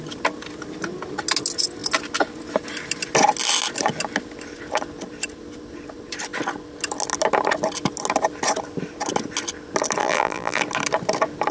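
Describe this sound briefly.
Plastic LEGO bricks clicking and rattling as hands handle a build and press pieces onto it: many small, irregular clicks.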